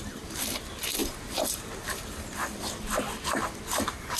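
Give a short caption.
Large raw lamb carcass being handled and shifted on a wooden cutting board: irregular knocks, wet slaps and rustling.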